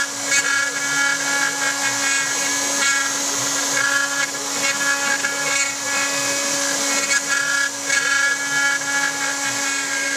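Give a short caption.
Joe's 4x4 CNC router running a carving job. The router spindle whines steadily while the bit cuts into pine.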